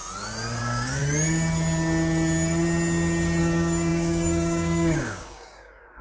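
Electric motor and propeller of a small foam RC model plane spinning up over about a second and a half, then held at a steady whine at part throttle, then spinning down near the end. This is a static thrust test: the model is held nose-up, and the motor pulls enough to carry the plane's own weight without full throttle.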